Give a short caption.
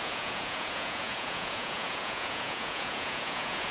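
Waterfall: white water cascading steeply down tiered rock ledges, a steady rushing hiss with no pauses.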